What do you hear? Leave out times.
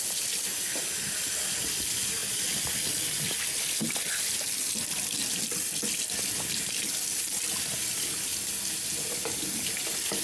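Kitchen faucet running into a stainless steel sink as a puppy is washed under the stream, water splashing steadily.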